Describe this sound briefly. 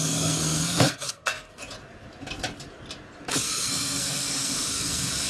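Cordless DeWalt drill running as it bores holes through the sheet metal of an aftermarket VW Beetle fan shroud.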